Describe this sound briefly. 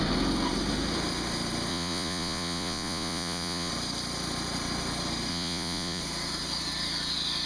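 TimberGriz portable band saw mill running steadily as its band blade cuts through a red cedar cant.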